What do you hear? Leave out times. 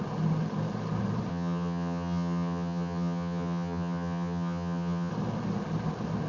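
Steady low background hum that holds even throughout.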